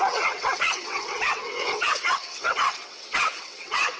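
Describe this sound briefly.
A pack of dogs barking at a large snake they are attacking, several dogs at once.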